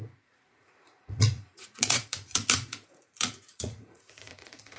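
Handling sounds on a tabletop as a heavy desk tape dispenser is set down and used: a knock about one and a half seconds in, then a quick run of clicks and taps over the next two seconds, and a faint rustle after.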